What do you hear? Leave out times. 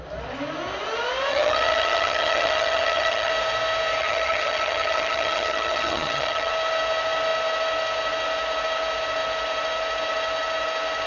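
Small metal lathe running.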